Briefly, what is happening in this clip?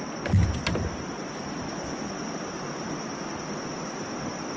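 Gear knocking on a plastic fishing kayak: one low thump and, later, a short cluster of sharp knocks and rattles, over a steady hiss and a thin high whine.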